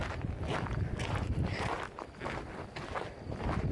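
Footsteps on the gravel ballast of a railroad track, faint and irregular, several steps a second.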